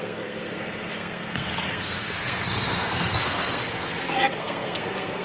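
Badminton rally on a wooden indoor court: a few sharp racket hits on the shuttlecock, the loudest about four and a half seconds in, echoing in a large hall over faint background voices. A high, steady squeak-like tone comes and goes a few times in the middle.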